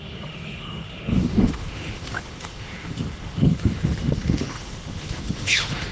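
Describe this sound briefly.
Water splashing and sloshing close to the microphone.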